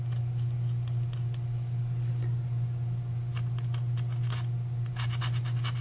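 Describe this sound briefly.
Small scratches and ticks of metal tweezers working at the rear camera lens cover of a Samsung Galaxy S7.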